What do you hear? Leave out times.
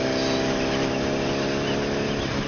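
Honda CBR1000RR's inline-four engine running steadily at cruising speed, heard on board with wind rush.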